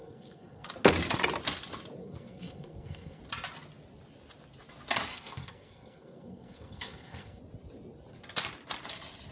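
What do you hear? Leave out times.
A cheap plastic box fan being smashed and broken apart.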